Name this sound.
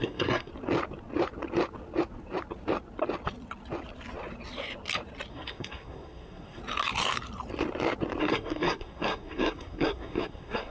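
chewing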